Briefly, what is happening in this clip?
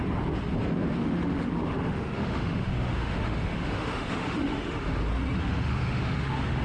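Ford F-250's 6.0 Power Stroke diesel V8 running under load as the truck pushes snow with its Boss plow, the engine note rising and falling with the throttle. A constant noisy rush of the blade and snow lies under it.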